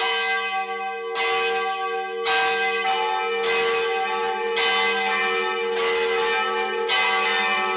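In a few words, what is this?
church bell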